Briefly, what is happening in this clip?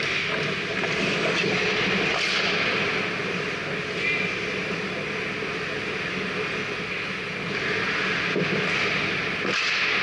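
Ice hockey skates scraping and carving on the rink ice.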